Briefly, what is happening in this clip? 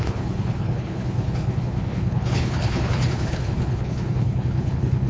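City route bus engine running with a steady low drone, heard from inside the passenger cabin as the bus drives.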